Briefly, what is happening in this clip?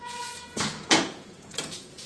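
Metal barrel bolt on a door being worked and the door handled.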